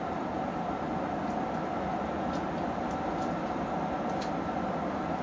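Steady cabin noise of a Boeing 737-800 in flight: the even rush of airflow and engines, with a faint steady hum running through it.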